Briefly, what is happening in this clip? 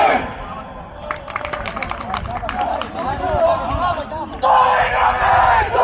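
A football team in a huddle shouting together as a rallying cry, in two loud group shouts.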